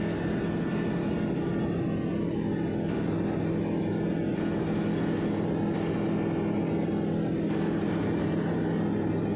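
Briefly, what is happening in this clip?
Single propeller engine of a light aircraft running steadily on the ground after start-up, heard from inside the cockpit.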